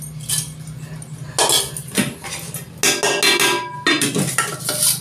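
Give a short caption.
Stainless steel serving ware clinking and knocking: a spoon against steel bowls and plates, and steel bowls set down on and lifted from a steel pot, in repeated irregular clinks, some briefly ringing. A low steady hum runs underneath.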